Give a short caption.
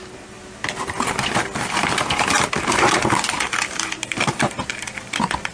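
Hard plastic Plarail toy rail pieces being handled and unpacked: repeated clicks and clatters of plastic knocking together, with stretches of rustling packaging.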